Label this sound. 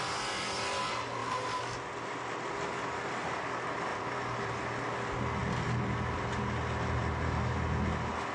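table saw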